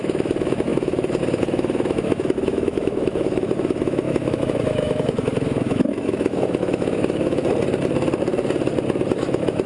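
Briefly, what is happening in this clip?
Two-stroke dirt bike engine running steadily under throttle while the bike rides over a rocky trail.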